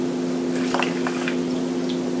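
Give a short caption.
Handheld lever citrus press squeezing lime halves: faint squishing of juice and pulp with a few small clicks of the press. A steady low hum lies underneath.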